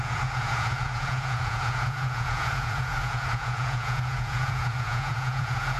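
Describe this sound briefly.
Steady jet engine and airflow noise inside a Su-33 fighter's cockpit in flight: a constant hiss over a low hum.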